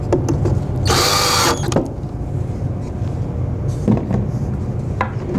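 Cordless drill/driver running for about half a second, driving a screw into a drawer face. A few sharp clicks and knocks follow, the drill being set down on the wooden bench and a drawer sliding open on its metal slides.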